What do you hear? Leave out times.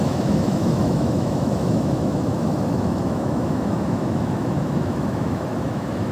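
Sea surf breaking and washing up a sandy beach.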